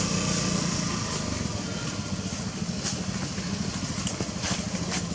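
A small engine idling steadily off-picture, a low, rapidly pulsing hum, with a few faint clicks in the second half.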